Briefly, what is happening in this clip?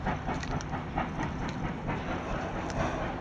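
Steam locomotive 3801 working, its exhaust beating in a fast, steady rhythm over a hiss of steam.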